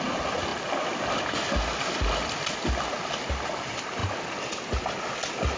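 A swimmer's arm strokes splashing the water, in short, irregular splashes about every half second, over a steady hiss of water.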